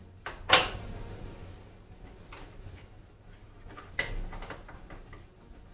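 A few sharp clicks and knocks of small objects being handled and set down on a desk, the loudest about half a second in and a weaker one about three and a half seconds in.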